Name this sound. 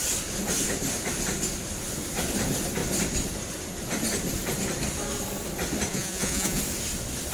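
freight train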